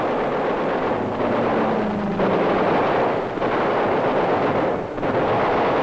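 Flying-boat turret machine guns firing in several long bursts, with brief breaks between them.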